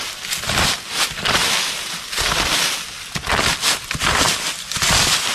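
Dry leaf litter, bark and dead wood crunching and crackling as they are grabbed and broken by hand. Irregular rustling with a few sharp cracks.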